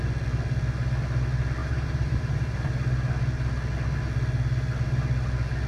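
A small boat's outboard motor running steadily at an even speed, with a low hum.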